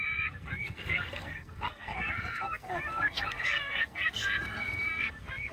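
A flock of waterbirds, geese and gulls, calling over one another: many short overlapping calls, with a few longer held calls at the start and about four and a half seconds in, over a low rumble.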